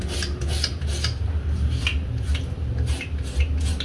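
Gillette SkinGuard two-blade cartridge razor scraping through two to three days of stubble on the neck with no shaving cream: a quick run of short, faint rasping strokes.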